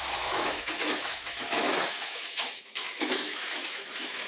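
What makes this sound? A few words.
handling noise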